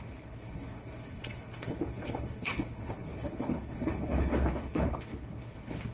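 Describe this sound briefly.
Scattered clicks and knocks from hands working a pickup's plastic interior door trim panel.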